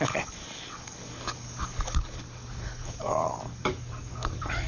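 A small dog whimpering briefly, once near the start and again about three seconds in, amid scattered clicks and rustling, over a faint low steady hum.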